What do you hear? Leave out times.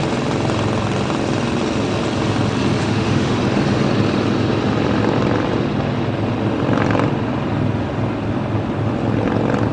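Motorcycle engines droning steadily at highway cruising speed, mixed with road and wind noise.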